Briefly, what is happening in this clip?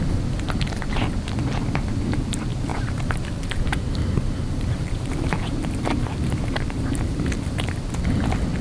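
Tabby cat chewing a raw chicken neck: irregular crunches and clicks of teeth working the meat and bone.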